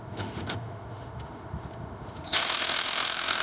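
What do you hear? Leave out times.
Cordless impact gun running on the front suspension bolts.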